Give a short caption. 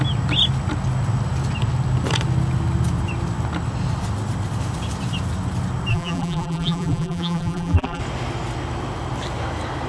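A brood of two-day-old Cornish Cross broiler chicks peeping.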